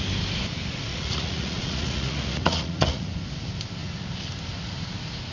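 Cleaver knocks on a cutting board: two sharp strikes about a third of a second apart near the middle, and another at the end, over a steady low rumble of street noise.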